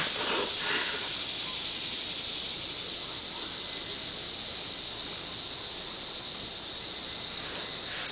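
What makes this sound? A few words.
insects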